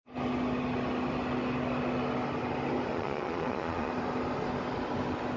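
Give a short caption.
Diesel engine of heavy road-construction machinery running steadily, with a strong steady hum.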